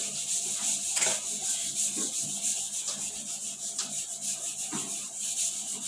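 Whiteboard eraser rubbing across a whiteboard in rapid back-and-forth strokes, wiping off written words. The scrubbing stops suddenly near the end.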